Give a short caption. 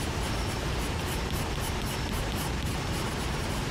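Graphite pencil shading on paper: faint scratching of repeated strokes.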